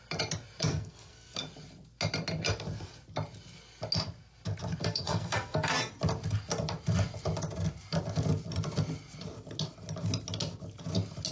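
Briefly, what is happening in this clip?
Repeated irregular metallic clicks and scrapes of a wrench and drain removal tool working a rusted bathtub drain flange loose, turn by turn, with clinks as the tool is handled.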